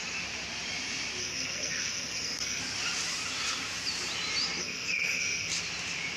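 Outdoor ambience: a steady background hiss with a few faint, scattered bird chirps, and one sharp click a little before the middle.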